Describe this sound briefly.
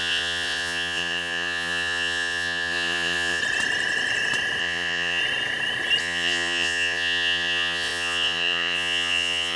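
A dense, steady chorus of calling frogs: a shrill pulsing chorus of many voices with a lower continuous trill beneath it.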